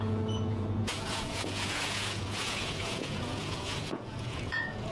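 Plastic shopping bag rustling and crinkling as it is handled at the shop counter, loudest from about one to four seconds in, with a few sharp clicks through it.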